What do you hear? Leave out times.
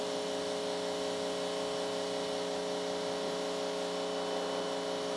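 Pressure washer running with a steady motor hum.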